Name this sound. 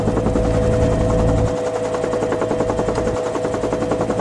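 minigun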